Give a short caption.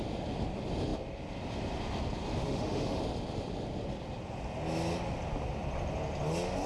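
2008 Nissan 350Z HR's 3.5-litre V6 revving up and falling back again and again as the car accelerates and slows between cones on an autocross course, over a steady rush of noise.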